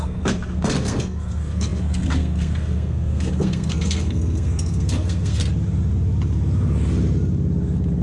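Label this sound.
truck engine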